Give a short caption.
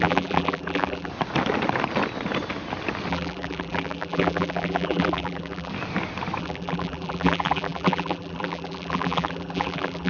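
Bicycle tyres rolling over a rough path, giving an irregular crackling patter.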